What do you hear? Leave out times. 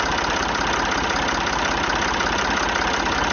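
Tractor engine running steadily with a fast, even chug.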